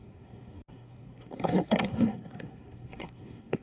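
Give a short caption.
Metal point tapping and chipping at hard rock around an embedded crystal.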